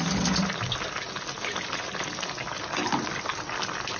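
Creamy chicken macaroni soup bubbling and crackling at a simmer in a pan, stirred with a ladle that clinks against the pan a few times about three seconds in. A brief low hum at the very start.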